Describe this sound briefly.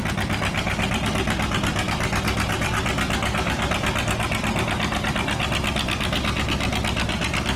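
Antique farm tractor engine running steadily, its evenly spaced firing pulses holding one pace throughout.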